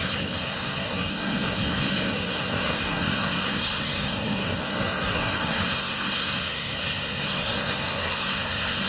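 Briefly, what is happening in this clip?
Challenger MT775E tractor's diesel engine running steadily under load, pulling a ten-furrow Gregoire Besson plough through stubble, with a dense rushing noise over it.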